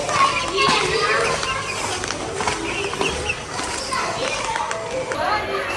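Children's voices chattering and calling as they play nearby, several voices overlapping, with no clear words.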